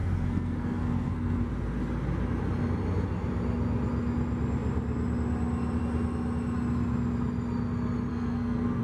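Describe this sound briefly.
NJ Transit Atlantic City Line push-pull train passing.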